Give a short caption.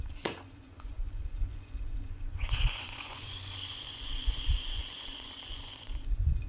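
Aerosol whipped-cream can spraying.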